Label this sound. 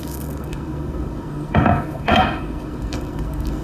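skillet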